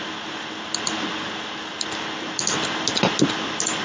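Computer keyboard keystrokes and mouse clicks, faint and sharp. There are single clicks about one and two seconds in, then a quick flurry over the last second and a half.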